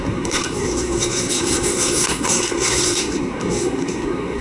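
Pokémon trading cards being slid one by one from the front to the back of a small hand-held stack: a few faint, soft flicks and rustles of card stock, spaced out.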